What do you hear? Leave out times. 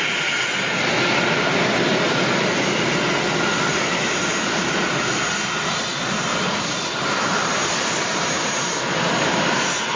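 An Airbus A380's four GP7200 turbofan engines running at taxi power. The sound is a steady jet rush with a faint high whine.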